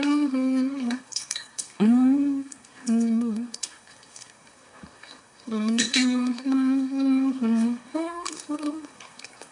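A person humming with closed lips in a string of short 'mm' sounds, some held on one pitch and some sliding upward, in several bursts with pauses between. There are a few light clicks in the quieter gaps.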